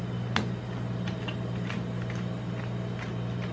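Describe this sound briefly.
Metal spatulas scraping and tapping on the steel cold plate of a rolled-ice-cream machine as strawberry ice cream is spread thin, a scatter of sharp clicks.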